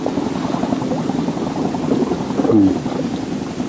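Water bubbling and sloshing with a choppy, uneven texture. A short sound falling in pitch comes a little after halfway and is the loudest moment.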